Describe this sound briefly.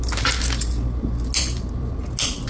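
Scissors snipping through flower stems.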